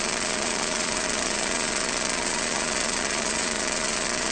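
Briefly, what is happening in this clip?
Film projector running with a steady mechanical whirr and hum that does not change as the picture cuts between scenes.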